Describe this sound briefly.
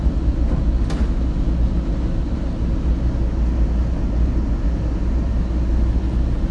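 Inside a Seattle Link light rail car.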